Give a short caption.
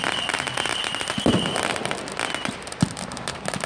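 Fireworks display: irregular bangs and crackles from bursting shells.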